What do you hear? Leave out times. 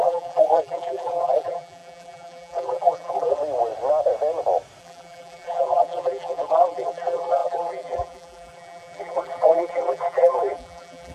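An automated NOAA Weather Radio voice reading weather observations for towns, heard through the small speaker of a Midland weather alert radio. The sound is thin and narrow, and the voice speaks in phrases with short pauses between them.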